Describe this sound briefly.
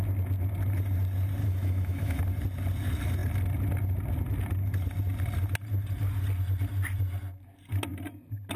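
Steady low rumble of road vibration and wind from a bicycle riding on wet pavement, picked up by a seat-post-mounted GoPro in its housing.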